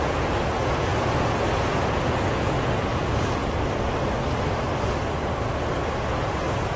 八嗡嗡, Chenggong Township - Standing on the rocky shore
Standing on the rocky shore, Sound of the waves, Very hot weather
Zoom H2n MS+ XY